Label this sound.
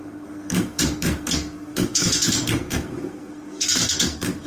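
sparrow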